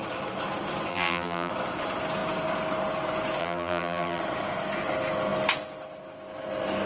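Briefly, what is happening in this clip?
Lock forming machine running steadily, its motor and forming rollers working a galvanized sheet-metal strip into a seam.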